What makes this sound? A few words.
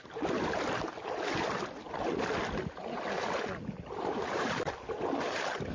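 water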